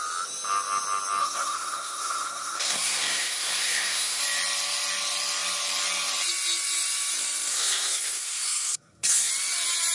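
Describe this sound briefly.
Bench grinder running steadily, its spinning wheel scraping rust off the steel blade of a cleaver pressed against it.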